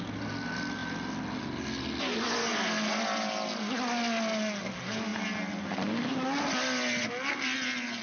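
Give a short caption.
Historic sports-racing cars, V8-engined Can-Am cars among them, passing at speed one after another: loud, hard-edged engine notes rising through the revs, breaking at gear changes and falling in pitch as each car goes by.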